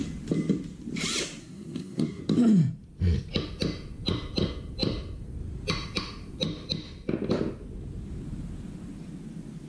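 Cordless drill run in short bursts on its trigger, the motor whirring up and winding down again and again, with clicks from handling it.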